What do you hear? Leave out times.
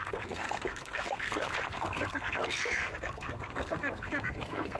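A flock of mallard ducks quacking close by.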